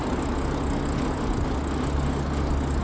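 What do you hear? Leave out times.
Bicycle riding at speed: wind rushing over the microphone and tyres running on pavement, a continuous rumble.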